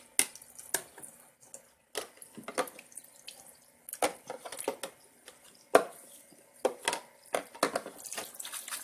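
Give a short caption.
Water trickling from a toy kitchen sink's faucet while plastic play plates and utensils are rinsed and handled under it, with frequent light knocks and clatters of plastic against plastic.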